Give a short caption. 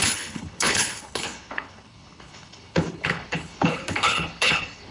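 Nailing into a wooden subwoofer cabinet.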